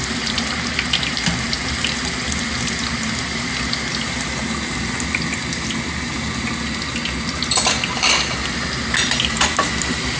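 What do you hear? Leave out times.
A bhatura deep-frying in a pan of hot oil.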